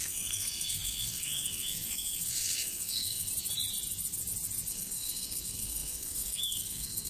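Crickets chirping in a steady high trill, with scattered short high chirps over it: a night-time outdoor ambience.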